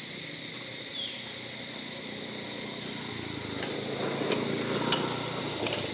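Steady high-pitched chirring of insects such as crickets, with a short falling chirp about a second in. In the second half there is some rustling and about four sharp clicks.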